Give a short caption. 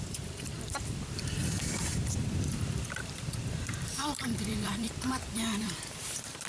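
A family eating a meal with their hands outdoors: scattered small clicks and rustles of eating.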